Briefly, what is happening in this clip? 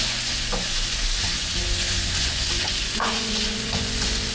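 Sliced onion, tomato, paprika and shiitake sizzling in hot butter and olive oil in a frying pan over high heat, stirred with wooden chopsticks.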